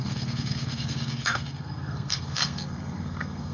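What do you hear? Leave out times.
Rusty steel bicycle chainring being scraped and scrubbed by hand: repeated scratching with frequent sharp metallic clicks and clinks over a steady background hum.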